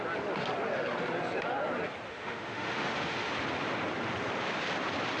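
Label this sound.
ocean waves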